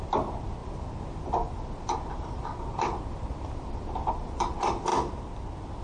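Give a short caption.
Irregular sharp metallic clicks and clinks from a hand tool and mounting hardware being worked at a pickup's tailgate pillar, about a dozen of them.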